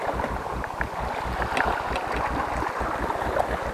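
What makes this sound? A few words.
waves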